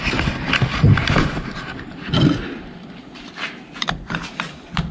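Hands handling a plastic amber light cover and the off-road light it fits: scattered clicks and taps, with a louder knock about a second in.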